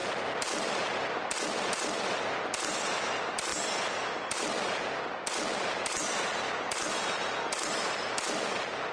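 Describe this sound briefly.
Rapid semi-automatic fire from a Bear Creek Arsenal 20-inch AR-15 in 5.56 NATO.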